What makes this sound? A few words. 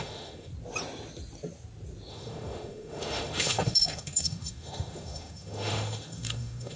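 dog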